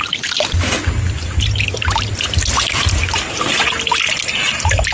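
Water trickling and splashing lightly in a shallow water hole, in small irregular splashes, over a low uneven rumble.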